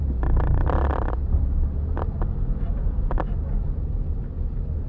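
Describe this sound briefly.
A car driving, with a steady low rumble of engine and road noise.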